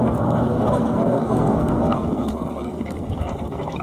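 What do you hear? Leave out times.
GE dishwasher running its wash: water spraying and sloshing inside the tub over the steady hum of the pump.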